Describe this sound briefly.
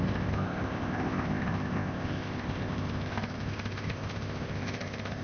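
Zamperla motorbike coaster train running on its steel track.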